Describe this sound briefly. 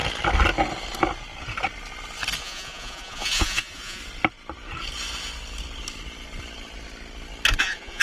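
Small two-stroke top-handle chainsaw cutting through dead palm fronds.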